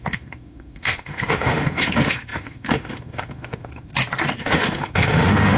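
Plastic Plarail toy engine and trucks being handled and coupled together: a run of sharp clicks and clacks, then a longer, louder burst of handling noise about four and a half seconds in.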